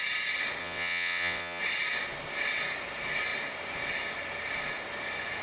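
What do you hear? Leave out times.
Compressed air hissing from the standing Twilight Express sleeper train.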